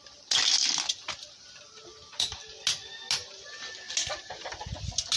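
Cracked bagongon sea-snail shells crunching and clicking as the meat is picked out of them by hand: a longer crunch about half a second in, then a string of separate sharp clicks of shell on shell.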